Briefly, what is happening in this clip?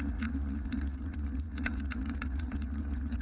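Bicycle rolling over interlocking brick paving, heard through a camera mounted on the bike: a steady heavy rumble with a constant hum, sprinkled with many small clicks and rattles.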